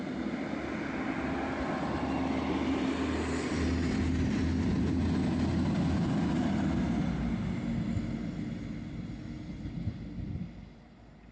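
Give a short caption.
PESA SA134 articulated diesel multiple unit passing close by.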